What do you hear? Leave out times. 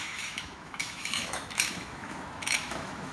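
Rescue rigging hardware, steel carabiners, pulleys and a rope grab, clinking and clattering at irregular moments as it is unclipped and moved about on concrete, with rope rustling in between.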